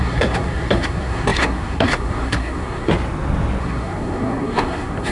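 Footsteps on stone steps, sharp steps at about two a second that stop about three seconds in, with one more step near the end.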